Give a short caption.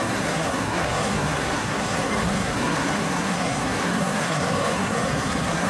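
Hwacheon Hi-M G1 vertical machining center milling graphite with a 6 mm end mill, its spindle at 12,000 rpm: a steady running noise with a constant tone.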